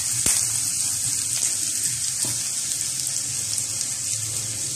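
Chopped onions sizzling in hot oil on a flat tawa griddle: a steady high hiss with a few sharp crackles, the loudest about half a second in.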